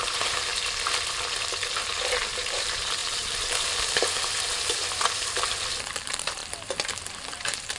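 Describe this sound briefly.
Small mola fish sizzling and crackling as they fry in hot mustard oil in a metal kadai, with a metal spatula stirring and scraping them around the pan.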